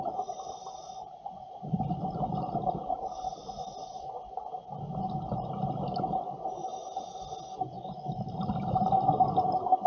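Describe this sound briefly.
Scuba diver breathing through a regulator underwater.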